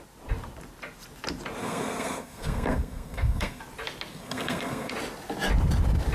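A lathe's wooden faceplate, with an aluminium plate screwed to it, being turned slowly by hand to check its clearance before cutting: scattered clicks and knocks of handling, with two sharp clicks about two and a half seconds in and a low thump near the end. The lathe motor is not running.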